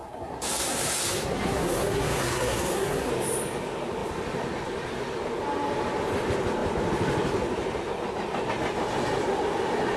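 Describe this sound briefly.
An Indian Railways WAP-7 electric locomotive and the Shatabdi Express coaches behind it pass close on the next track.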